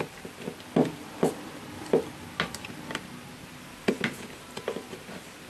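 Scattered clicks and light knocks from hands handling a cordless drill's plastic housing and its motor-gearbox unit on a wooden bench during reassembly, with a louder knock about half a second in.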